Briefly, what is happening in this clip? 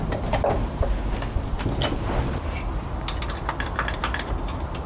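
Metal clicks, clinks and knocks of tooling being handled at the spindle and chuck of a Halifax 524 lathe.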